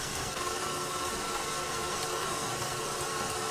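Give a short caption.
KitchenAid Artisan stand mixer running steadily, its wire whip beating egg whites into meringue in a stainless steel bowl.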